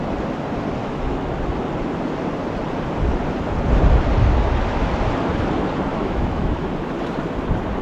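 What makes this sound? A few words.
river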